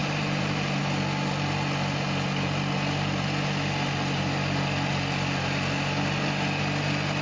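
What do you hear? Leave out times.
New Holland tractor's diesel engine running steadily under load as it pulls a rotary tiller through a flooded paddy field.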